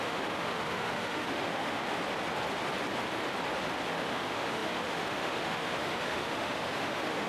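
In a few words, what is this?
rain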